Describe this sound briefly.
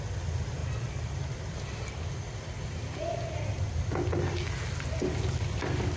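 Sliced onions and whole spices sizzling in hot oil in a wok.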